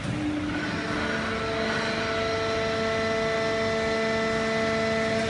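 Fully automatic horizontal hydraulic baler and its feed conveyor running: a steady machine noise with a whine of several held tones.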